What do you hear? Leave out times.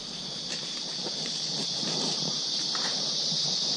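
Steady high-pitched drone of a forest insect chorus.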